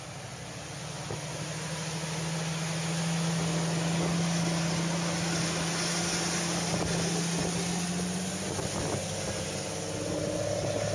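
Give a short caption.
Jeep Wrangler engine pulling steadily as it crawls up a steep rock chute, growing louder as it comes up close, with wind buffeting the microphone.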